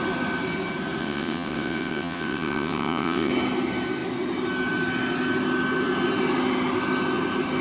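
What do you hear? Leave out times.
Parkside PLS 2600 B2 electric leaf blower running steadily: a constant whine from the motor-driven fan over rushing air.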